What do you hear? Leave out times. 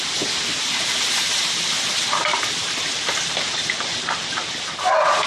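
Scattered clicks and knocks of hard plastic parts being handled as a Poulan Pro PPB100 gas trimmer's fuel tank is worked loose from the engine and carburetor, over a faint steady hiss.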